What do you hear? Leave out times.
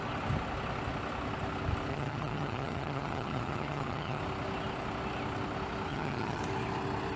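Cummins ISB 5.9-litre inline-six diesel engine of a Freightliner FL70 digger derrick truck running steadily while its Altec hydraulic boom is worked.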